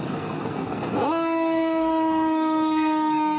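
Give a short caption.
A 2003 Pierce Enforcer fire engine's diesel engine runs as the truck pulls out.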